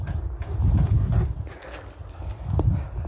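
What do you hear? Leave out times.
A German Shepherd dog panting.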